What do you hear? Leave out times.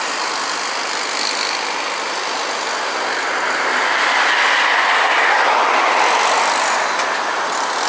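Steady hiss of road traffic.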